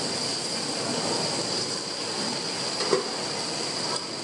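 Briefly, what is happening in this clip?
Meat and vegetables sizzling on a steel flat-top griddle with a steady hiss, and metal spatulas clinking against the griddle plate and a steel dome cover now and then.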